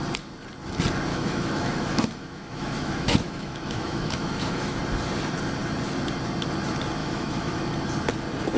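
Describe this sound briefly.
A cardboard shipping box being handled and moved on a table: scattered knocks and scrapes over a steady background hum.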